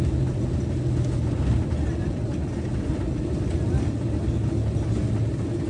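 Steady low rumble of a Boeing 737's engines and airflow heard from inside the cabin during landing. A low engine hum sinks a little in pitch through the rumble.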